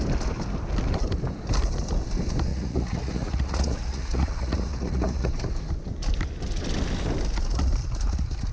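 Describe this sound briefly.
Wind buffeting the action-camera microphone on a fast downhill mountain-bike descent, over the rolling of tyres on a dry dirt trail and a continual clatter of knocks and rattles from the bike over rough ground.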